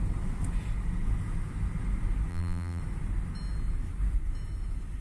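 A car driving: a steady, loud low rumble of engine and road noise.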